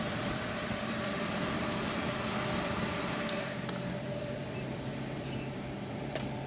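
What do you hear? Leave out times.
Steady running noise inside a moving pickup truck's cab: a constant engine hum under tyre and road noise.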